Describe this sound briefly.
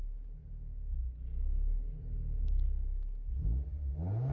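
Honda D16Y4 four-cylinder engine running on a Haltech Elite 550 standalone ECU through a patch loom.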